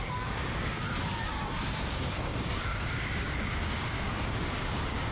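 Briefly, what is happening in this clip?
Wooden roller coaster train rumbling and rattling along its track at speed through a tunnel, with rushing wind on the on-board microphone.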